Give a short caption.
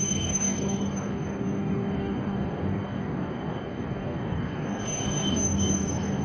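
Hokuriku Shinkansen E7 series trainset rolling slowly into a platform with a steady rumble.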